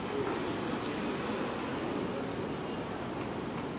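Steady rumble of city street traffic: running vehicle engines and tyres, with no clear single event.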